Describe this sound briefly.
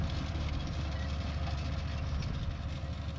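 International Harvester 86-series tractor's diesel engine running steadily under load while it pulls a planter.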